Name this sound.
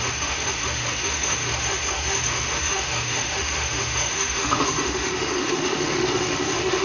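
metal lathe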